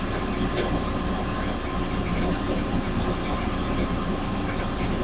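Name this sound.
room tone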